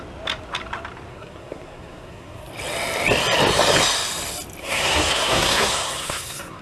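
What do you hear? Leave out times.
Power drill boring holes through a door's two sheet-metal skins and insulation core.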